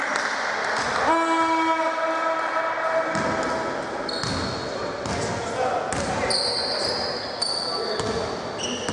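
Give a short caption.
Basketball game sounds in a sports hall: the ball bouncing on a hardwood court and sneakers squeaking.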